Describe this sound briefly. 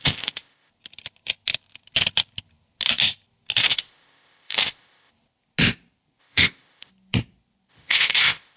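Plastic Lego Technic parts clicking and clattering as they are handled and snapped together: a long series of separate sharp clicks and short rattles with quiet gaps between them.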